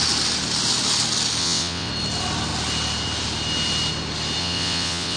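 Plastic stretch film rustling as it is pulled off the roll and wrapped around a vessel, for about the first two seconds, over a steady low hum.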